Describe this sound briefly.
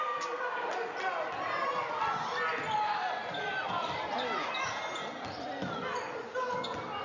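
Basketball being dribbled and bouncing on a hardwood gym floor during play, under constant crowd voices and shouting in the gym.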